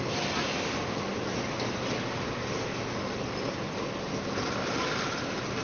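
Steady, loud din of factory machinery, an even mechanical rush with a low hum under it. A sharp metallic clang comes right at the end.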